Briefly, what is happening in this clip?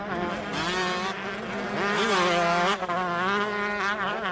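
Motocross dirt bikes racing: several engines revving up and dropping back over and over as the riders work the throttle around the track.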